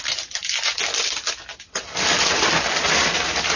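Packaging crinkling and rustling as a parcel is handled and opened: scattered crackles at first, then continuous dense crinkling from about halfway through.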